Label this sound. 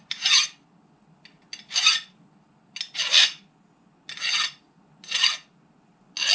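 file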